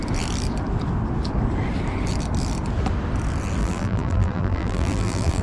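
Wind rumbling on the microphone, with several short hissing scrapes in between.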